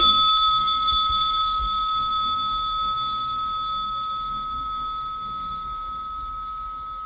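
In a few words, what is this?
alarm clock chime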